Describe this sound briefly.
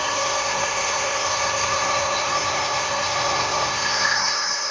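Handheld rotary tool with a pink grinding stone switched on, its motor whine rising quickly to a steady high pitch.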